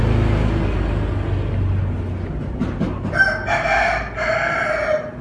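A bird's drawn-out crowing call lasting about two seconds, starting past the halfway point and the loudest sound here, after a low rumble.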